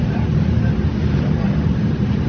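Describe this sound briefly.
A television playing a drama scene: a steady low rumble from the soundtrack.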